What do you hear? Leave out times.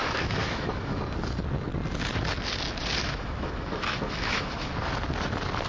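Wind buffeting the microphone, with irregular scraping and crunching of wet sand as a hole is dug and a perforated stainless steel sand scoop is worked into it.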